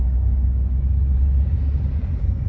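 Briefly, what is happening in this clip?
Steady low rumble of a car's engine and tyres on the road, heard from inside the cabin while driving on a highway.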